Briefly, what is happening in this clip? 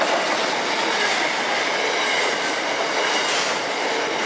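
Container wagons of an intermodal freight train rolling past close by at speed: a steady rumble and rattle of wheels on rail. High-pitched wheel squeals ring out over it.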